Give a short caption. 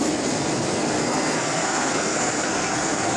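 Richpeace six-head automatic bridge-type sewing machine running, its heads stitching at speed in a steady mechanical rattle and hum.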